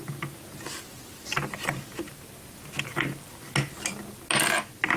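Small plastic clicks and taps from a Lego minifigure being handled and turned on its base plate by hand, with a short louder scrape about four and a half seconds in.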